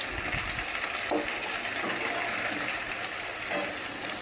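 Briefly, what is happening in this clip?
Sliced onions and potato cubes sizzling in oil in a metal wok, with a metal spatula scraping and knocking against the pan now and then as they are stirred.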